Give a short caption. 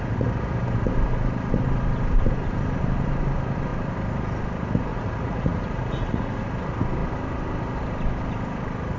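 City street road works.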